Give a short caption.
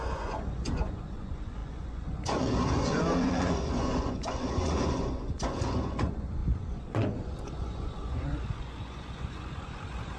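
Venturo crane on a Ford F550 service truck running as its boom is worked.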